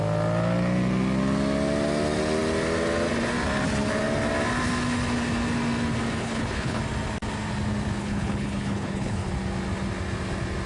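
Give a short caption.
Yamaha YZF-R1 inline-four sport bike engine pulling hard at high revs, heard from the rider's position under heavy wind rush.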